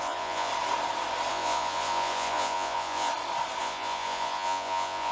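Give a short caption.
Homemade belt-driven polishing spindle with a red abrasive wheel starting up abruptly and running with a steady whine, as an axe head is polished against the spinning wheel.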